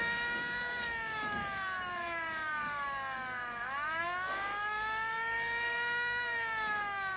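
Wailing alarm siren, its pitch rising and falling slowly, one full rise and fall about every five and a half seconds.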